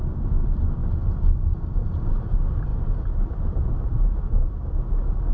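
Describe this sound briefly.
Car driving downhill, heard from inside the cabin: a steady low rumble of engine and tyre noise on the road surface.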